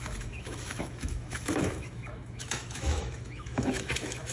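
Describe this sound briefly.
Quails flapping and scrabbling against a cardboard box as they are caught and lifted out by hand, in irregular short bursts.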